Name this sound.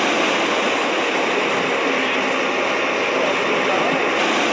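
waterfall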